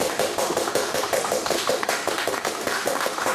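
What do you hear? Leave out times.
A room full of people applauding: dense, steady hand-clapping.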